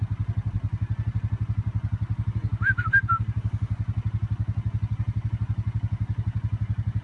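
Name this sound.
engine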